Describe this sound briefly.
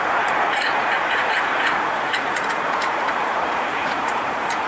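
Scattered small metallic clicks and taps of bolts and bracket parts handled by hand while fitting a tubular running board to its mounting brackets, over a steady background hiss.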